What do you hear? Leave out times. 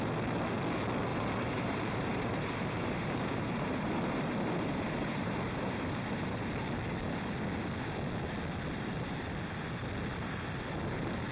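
Steady rush of wind over a motorcycle-mounted camera's microphone while riding at road speed, with the motorcycle's engine and tyre noise mixed underneath.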